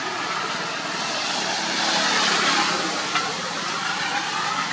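A vehicle passing by: a rushing noise that swells to its loudest in the middle and then fades.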